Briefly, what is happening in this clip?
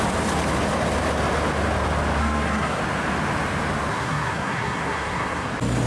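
Expressway traffic noise with heavy diesel trucks passing close by.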